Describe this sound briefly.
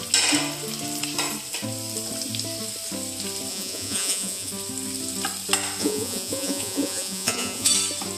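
Potato cubes sizzling in hot spiced oil in a steel kadai and being stirred with a steel spoon, with a steady frying hiss and a few sharp scrapes and clatters of the spoon against the pan. This is the sound of the potatoes being fried into the masala.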